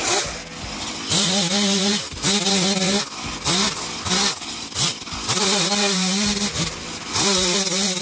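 An engine revved in about five short bursts. Each burst rises quickly and holds a steady pitch for under a second before dropping off.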